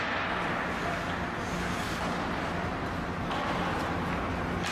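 Ice hockey play in an indoor rink: a steady noisy wash of arena sound over a low hum. The noise jumps suddenly about three and a half seconds in and again near the end.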